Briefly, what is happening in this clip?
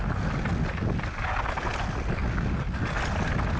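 Wind rumbling on the microphone during a fast mountain-bike descent, with tyres running over rough rocky ground and frequent short knocks and clatters from the bike.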